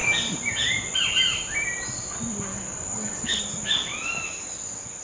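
Tropical forest ambience: a steady high-pitched insect drone with scattered bird calls, short rising and falling whistles, fading out near the end.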